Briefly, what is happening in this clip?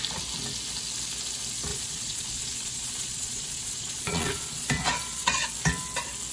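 Oil sizzling steadily in a frying pan.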